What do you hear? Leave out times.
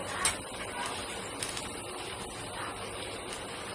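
Besan-battered bread slices deep-frying in hot oil in a karahi: a steady high sizzle with scattered pops and crackles.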